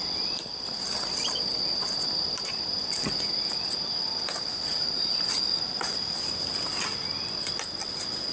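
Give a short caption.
Insects trilling on one steady high note, with scattered sharp snaps and leaf rustling as Japanese papaya (chaya) stems are broken off and handled.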